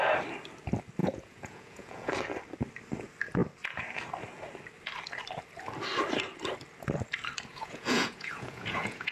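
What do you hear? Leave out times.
Close-miked eating sounds: bites into a soft, browned stuffed food and wet chewing, with many short sharp mouth clicks.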